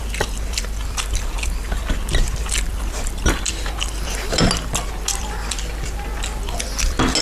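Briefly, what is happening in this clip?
Close-up eating sounds from people eating rice and curries by hand: chewing, with many small clicks and taps of fingers on steel plates.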